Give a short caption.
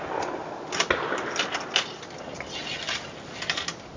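A cleaning rod and patch worked through the bore of a Chassepot rifle at its open breech.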